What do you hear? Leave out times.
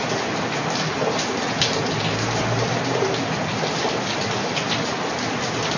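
Steady rain falling on a street: an even hiss with many separate drops striking close by as frequent sharp ticks.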